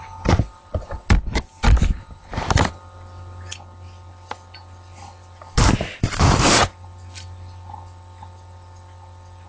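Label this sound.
pipe smoking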